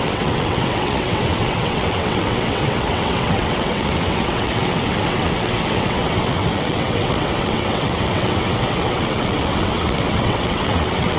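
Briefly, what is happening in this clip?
Water spilling over a low weir and churning in white-water below it: a steady, unbroken rush.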